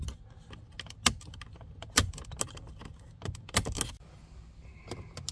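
Small screwdriver prying at the plastic retaining clips inside a Lexus IS250 dashboard center vent: a string of sharp, irregular clicks and taps of metal on plastic as the clips are worked loose.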